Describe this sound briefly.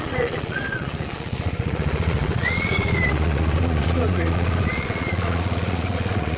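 Motorcycle engine running at low road speed.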